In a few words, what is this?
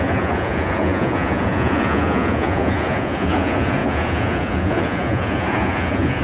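freight train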